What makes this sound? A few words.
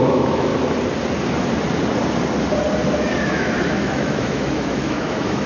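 crowd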